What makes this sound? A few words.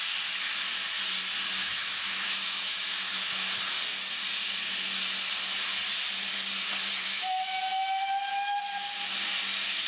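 steam locomotive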